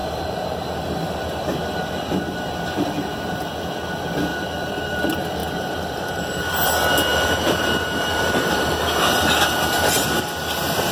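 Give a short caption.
Diesel locomotives rolling slowly past.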